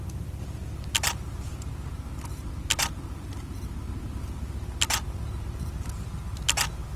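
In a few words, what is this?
camera shutter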